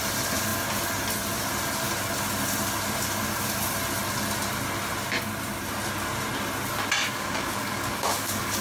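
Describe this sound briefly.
Sliced carrots and green beans sizzling in a stainless steel frying pan while a wooden spatula stirs them.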